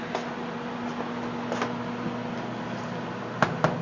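Hitzer 710 anthracite coal stoker furnace running with a steady mechanical hum. A couple of sharper clicks come near the end.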